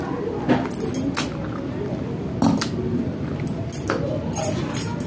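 About nine short clicks and clinks of a meal eaten by hand, with bangles and a steel rice plate knocking as a green mango is bitten and set down on the plate. They are spread irregularly and are densest near the end.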